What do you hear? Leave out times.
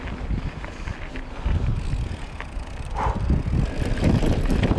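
Mountain bike riding fast downhill, picked up on an action camera: tyre rumble and rattling of the bike with wind on the microphone.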